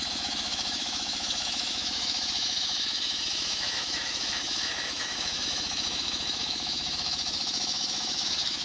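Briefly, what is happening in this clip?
Homemade table circular saw ripping a wooden plank lengthwise: the blade whines steadily in the cut over the low drone of its drive.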